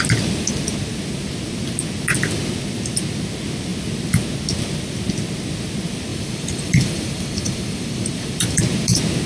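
Keys clicking on a computer keyboard as numbers are typed in and entered one at a time. The clicks are faint and scattered, a second or more apart, with a quick cluster near the end.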